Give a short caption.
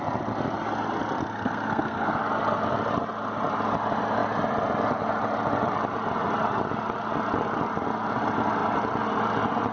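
Preheating burner of an SKV aluminothermic rail weld firing into the mould with a loud, steady rushing noise.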